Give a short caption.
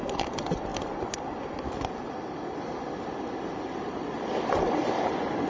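Storm-driven surf churning and washing around a camera at water level.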